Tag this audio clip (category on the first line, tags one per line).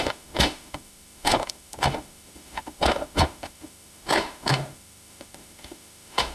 Sound effects > Other mechanisms, engines, machines
VHS
buttons
push
plastic